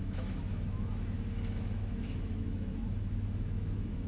Dresden; Abriss Centrum-Warenhaus
07. März 2007, Prager Strasse
Deutschland, European Union